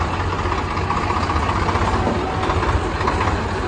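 Diesel tractor engines running steadily under heavy load, hauling trolleys of wet soil.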